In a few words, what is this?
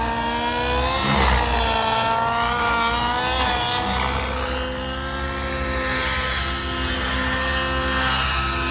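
RC helicopter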